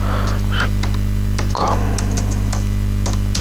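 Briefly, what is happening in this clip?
Computer keyboard typing: uneven, unhurried keystroke clicks over a steady low electrical hum.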